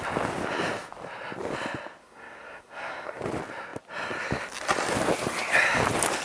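Footsteps crunching through deep snow as a person walks, with heavy breathing, quieting for about a second a couple of seconds in.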